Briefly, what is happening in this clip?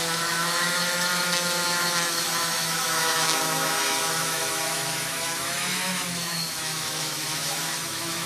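Quadcopter's electric motors and propellers humming steadily in a hover, the pitch wavering gently up and down as the rotors adjust their speed.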